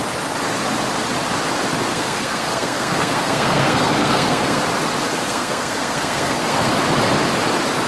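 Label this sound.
rain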